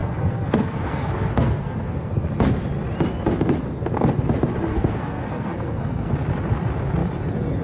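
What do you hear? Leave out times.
Aerial fireworks bursting in a continuous dense barrage.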